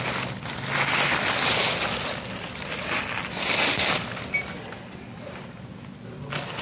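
White tissue paper crinkling and rustling in bursts as a cat moves about in it, loudest about one and a half and three and a half seconds in, then dying down to faint rustles.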